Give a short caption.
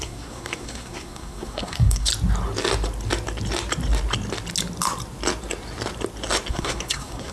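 Close-miked chewing of a chicken cutlet, with many short wet mouth clicks, and crunching bites of fresh cucumber.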